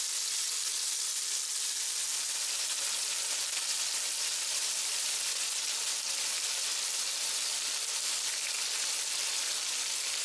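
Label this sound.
frying chicken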